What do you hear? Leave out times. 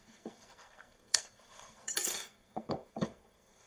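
Hard objects being handled and set down on a workbench.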